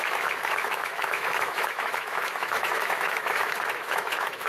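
An audience applauding: many hands clapping together at a steady level.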